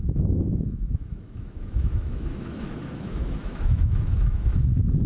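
A cricket chirping in short, evenly repeated high chirps, about two a second, over a loud low rumble that fades in the middle and swells again about three and a half seconds in.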